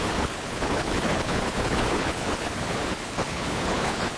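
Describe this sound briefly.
Steady loud rushing noise of wind over the onboard camera's microphone as the Multiplex EasyStar 2 RC plane flies and banks.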